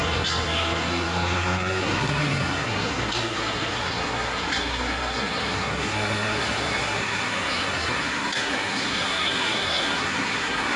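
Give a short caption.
Scattered short, high chirps and peeps from white-breasted waterhens (dahuk) and their chicks, with a few sharper chip notes.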